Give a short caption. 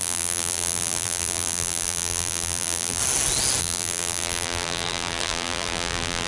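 Rattlesnake rattling its tail.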